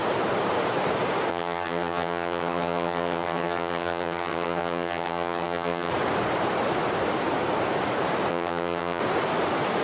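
Large waves surging and breaking over rocks: a steady, heavy rush of churning water with no letup.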